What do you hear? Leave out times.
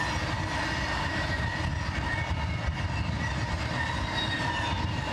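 Intermodal freight cars carrying trailers and containers rolling past at speed.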